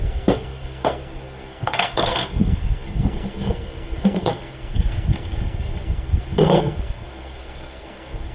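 Steel bolts, nuts and cutting-stand parts handled and set down on a tabletop: about half a dozen scattered metallic clinks and knocks, the loudest about two-thirds of the way in.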